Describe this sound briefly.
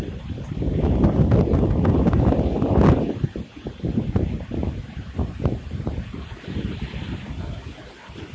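Wind buffeting the microphone.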